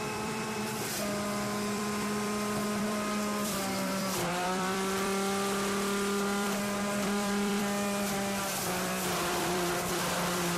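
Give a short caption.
Electric juicer running with a loud, steady motor whine.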